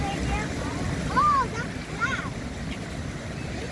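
Steady outdoor rumble of wind on the microphone and water flowing through concrete fish raceways, with a few short high-pitched vocal calls, the loudest about one and a half seconds in and another just after two seconds.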